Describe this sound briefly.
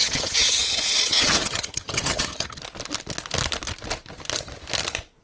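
Foil potato-chip bag crinkling and being torn open, loud and dense with two brief pauses.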